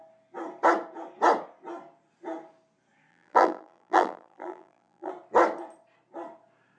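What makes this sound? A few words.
dog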